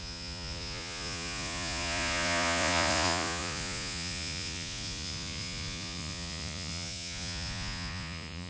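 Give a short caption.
Electric coaxial radio-controlled helicopter, a brushless motor driving two contra-rotating wooden rotors at about 1700 rpm, flying with a steady rotor whir and motor whine.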